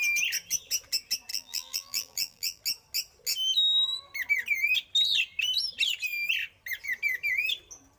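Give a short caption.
Oriental magpie-robin (kacer) singing in a cage.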